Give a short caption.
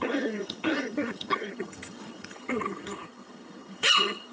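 Chihuahua puppy growling and letting out short, high, still-unformed yaps as it digs and tussles with toys in its fleece bed, with scratching on the fabric between.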